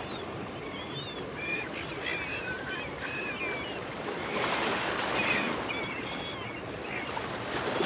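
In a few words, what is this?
ocean waves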